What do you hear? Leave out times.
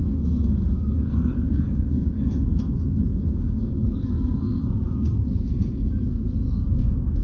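A bus driving, its engine and road rumble heard from inside the cabin as a steady low drone.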